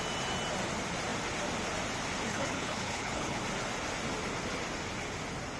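Computer-controlled synchronized waterfall, a curtain of water drops falling into a basin: a steady rushing, splashing hiss of falling water.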